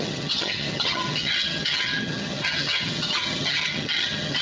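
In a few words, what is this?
wok spatula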